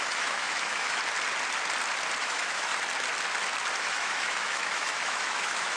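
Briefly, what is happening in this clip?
Large audience applauding steadily.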